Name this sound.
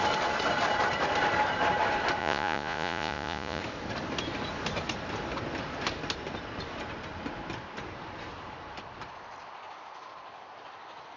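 steam train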